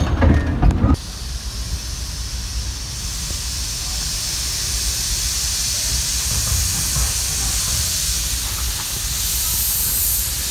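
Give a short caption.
Narrow-gauge steam locomotive hissing steam from its open cylinder drain cocks as it moves slowly.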